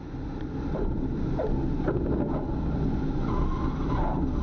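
Steady low rumble inside the cabin of a small propeller plane making a forced landing on a highway after an engine failure, building over the first second and then holding loud.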